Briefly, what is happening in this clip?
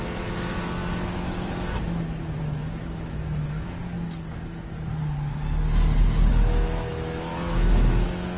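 Cabin sound of a Volkswagen Scirocco GT24 race car at speed, its turbocharged four-cylinder engine rising in pitch and dropping back at each gear change, over steady road and wind noise.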